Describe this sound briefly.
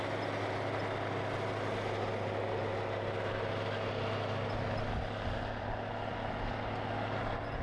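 Steiger Cougar ST280 four-wheel-drive tractor's big six-cylinder diesel running steadily under load while pulling a tillage implement through the field, with a deep, even drone.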